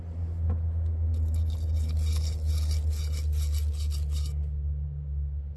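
Small wire brush scrubbing a chainsaw's metal exhaust deflector, rapid back-and-forth strokes that start about a second in and stop near the end. A steady low hum runs underneath.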